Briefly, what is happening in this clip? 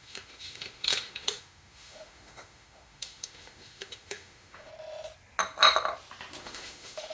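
Scattered metallic clinks and knocks of tools and engine parts being handled on a Subaru engine block during piston installation, some with a short ringing tail.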